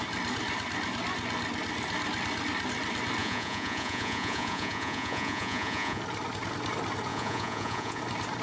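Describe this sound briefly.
Small engine powering the well's rope hoist, running steadily with a fast, even beat.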